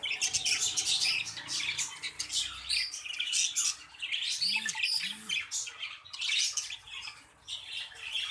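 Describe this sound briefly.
Budgerigars chattering: a continuous run of short, rapid, high chirps and warbling squawks.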